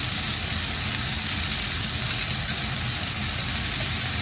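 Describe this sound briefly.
Chow mein frying in a pan on a gas stove: a faint sizzle over a steady low rumble.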